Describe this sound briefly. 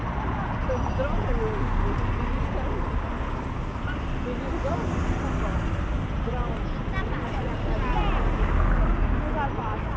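Town street ambience: road traffic going by with people talking.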